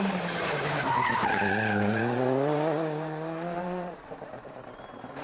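Rally car engine at full throttle: its note dips, then climbs steadily for about two and a half seconds before cutting off sharply about four seconds in. Tyres skid on the surface partway through.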